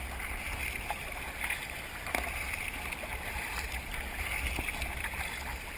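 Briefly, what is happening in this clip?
Paddles dipping and splashing as an inflatable tandem kayak is paddled through choppy river water, with water rushing steadily along the hull and a few faint knocks scattered through.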